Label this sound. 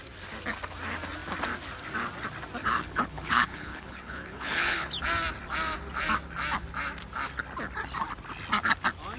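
duck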